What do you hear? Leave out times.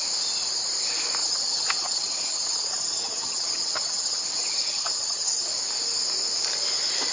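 A faint, steady, high-pitched chorus of insects, unbroken throughout, with a few soft ticks scattered through it.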